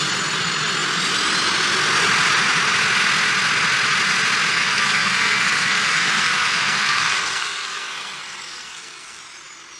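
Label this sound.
jet engine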